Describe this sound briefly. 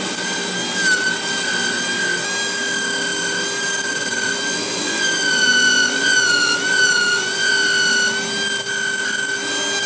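Handheld rotary tool running at high speed with a steady whine, its abrasive bit grinding and rubbing on the steel hand clamp.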